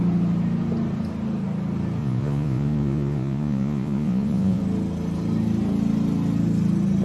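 Steady low drone of an engine running outside, its pitch wavering slightly, loud enough to fill the room. A few small clicks come near the end.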